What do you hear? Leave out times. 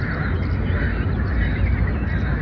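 Birds chirping over a chorus of frogs croaking.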